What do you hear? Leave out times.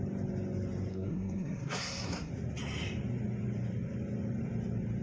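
City bus engine and drivetrain running under way, heard inside the cabin.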